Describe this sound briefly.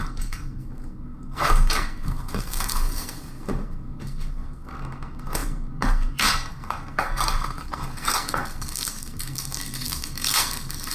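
Trading-card pack wrappers crinkling and tearing as 2020-21 Upper Deck SP Game Used hockey packs are opened and the cards handled, in a run of short, irregular crackles and rustles.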